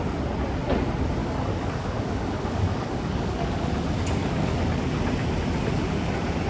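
City street traffic: a steady low rumble of engines, with a car driving past close by as it begins. A single sharp click about half a second in.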